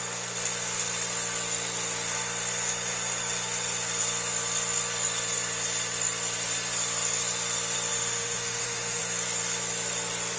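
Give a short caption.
Bench grinder running steadily with a wire wheel, brushing carbon deposits off an engine valve held against it: a constant motor hum under a steady high scratching hiss.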